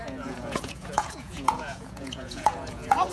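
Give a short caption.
Pickleball rally.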